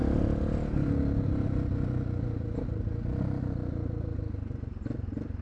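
Suzuki DR650's single-cylinder engine running as the motorcycle rides along, steady at first, then falling quieter and choppier over the last two seconds.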